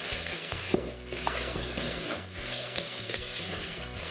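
Clear plastic packaging bag crinkling and rustling as it is unwrapped by hand, with a few sharper crackles.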